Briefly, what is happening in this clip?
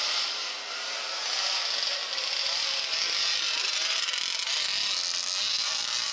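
Several motocross motorcycles racing on a dirt track, their engines revving up and down over one another as the riders work the throttle and gears through the turns.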